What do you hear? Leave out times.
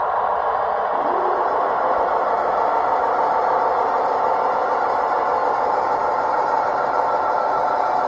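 Gauge 1 (1:32) model goods train, a Dingler BR 261 diesel locomotive hauling tank wagons, rolling steadily along the track: a continuous clatter and rumble of metal wheels on rails.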